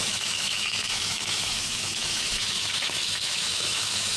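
Lamb chops and sausages sizzling on a hot grill grate: a steady fat-spitting hiss, with a few light clicks as the meat is turned.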